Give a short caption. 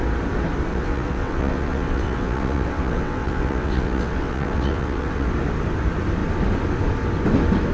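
Nagoya Municipal Subway 3000 series train, an armature-chopper-controlled electric train, heard from inside the car while running along the track, with a steady rumble and wheels clicking over rail joints.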